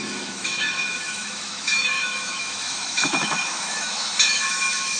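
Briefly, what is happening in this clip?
Steam locomotive No. 60 drifting slowly past a grade crossing with heavy steam hiss, while the crossing bell rings steadily throughout.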